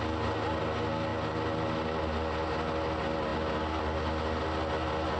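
Motorcycle engines held at steady high revs during a burnout, with the noise of the spinning rear tyres.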